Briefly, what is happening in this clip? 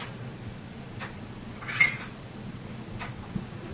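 A handful of light, irregular clicks and taps of tableware on a plate as children eat cut fruit at a small table.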